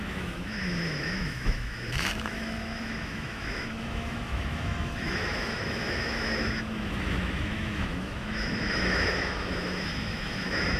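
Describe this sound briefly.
Kawasaki Jet Ski's engine running under way, its pitch repeatedly dropping and climbing again as the throttle is eased off and opened, over a constant rush of water and spray.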